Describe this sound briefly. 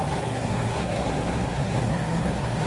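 A boat's engines running steadily under way, a low drone mixed with the rush of water from the churning wake.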